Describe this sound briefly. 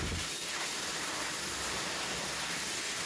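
Robus hot-air hand dryer blowing steadily, with a high motor whine over the rush of air.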